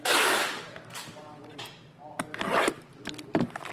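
Trading cards and a shrink-wrapped card box handled on a padded tabletop: a loud sliding swish about a quarter second in, then light taps and clicks.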